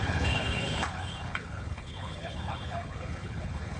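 Busy street-stall noise: a steady low rumble with voices in the background, over bhature deep-frying in a large iron kadhai of hot oil, and two sharp metal clicks about a second and one and a half seconds in.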